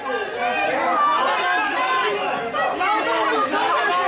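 Crowd of protesters and police, many voices talking and shouting over one another at once in a dense, continuous chatter.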